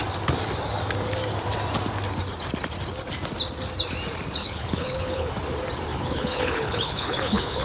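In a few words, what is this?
bird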